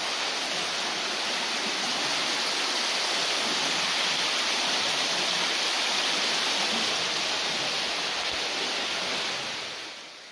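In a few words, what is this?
creek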